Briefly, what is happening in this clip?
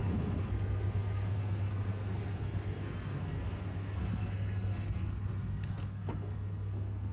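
Two Biemmedue diesel-fired space heaters running, a steady low hum with the rush of their blowers pushing hot air through flexible ducting.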